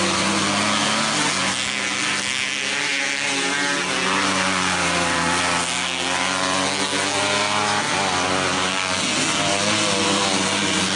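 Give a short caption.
A pack of winged sprint cars racing on a dirt oval: several engines run at full throttle together, pitch rising and falling as the cars accelerate down the straights and lift for the turns.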